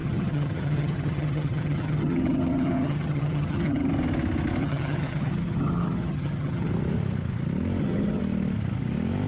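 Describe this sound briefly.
Trail motorcycle engine running under throttle, the revs going up and down.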